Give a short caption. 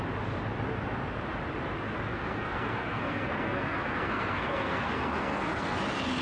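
Road traffic passing on a city street, with a steady babble of many voices.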